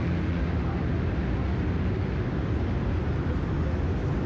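A large pack of motocross bikes racing along a sand beach track, their many engines merging into a steady, loud drone.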